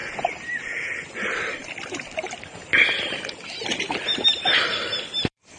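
Shallow sea water sloshing and splashing in irregular surges as a person wades through it.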